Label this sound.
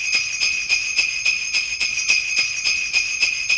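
sleigh bells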